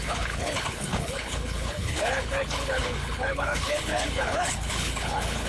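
A crowd of people shouting and calling out over one another, many voices overlapping, with a few sharp knocks among them.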